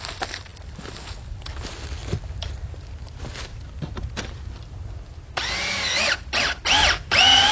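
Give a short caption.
Cordless drill driving screws through a 2x4 guide board into a log, in several bursts of motor whine that rise in pitch as the trigger is pulled and fall away as each screw seats.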